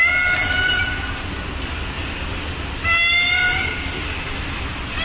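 A tabby cat meowing three times, each a drawn-out meow of about a second, spaced two to three seconds apart, the last one starting near the end.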